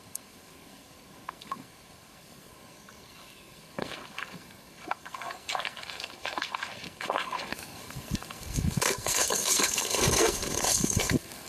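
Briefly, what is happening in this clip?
Live freshwater crabs scrabbling in a steel bowl with a little water. Their legs and claws click and scrape on the metal as the water sloshes.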